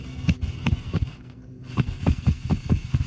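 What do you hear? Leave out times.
Braided fishing line being wound fast onto a Shimano Tekota 601HG levelwind reel off a spool spinning on a pencil held between the feet.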